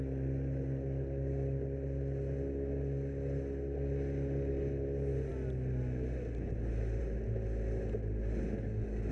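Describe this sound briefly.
Vehicle engine running at a steady speed with an even drone.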